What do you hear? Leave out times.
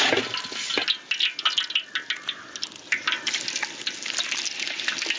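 Bitter gourd pakoda deep-frying in hot oil.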